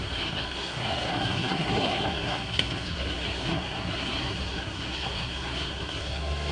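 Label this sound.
engine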